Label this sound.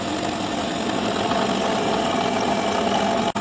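milling machine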